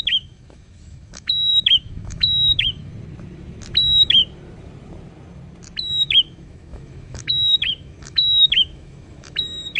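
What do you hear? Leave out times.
Caged tailorbird (Indonesian 'prenjak') calling loudly.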